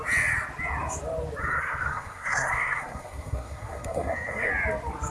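Crows cawing repeatedly, short harsh calls every second or so, over a faint low rumble.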